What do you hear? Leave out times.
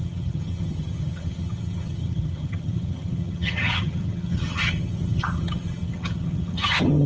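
Plywood kinetic sculpture swinging on its bearings: a few short, soft knocks and creaks from the wooden mechanism.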